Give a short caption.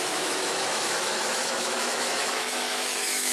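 A pack of E-Mod (modified) race cars running at speed on an asphalt oval, their engines rising and falling in pitch as they pass through the corners and down the straight.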